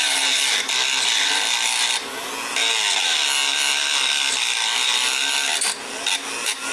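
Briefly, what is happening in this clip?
A Dremel rotary tool runs at high speed, its small grinding bit held lightly against the fins of a Briggs & Stratton engine flywheel to roughen and clean the metal.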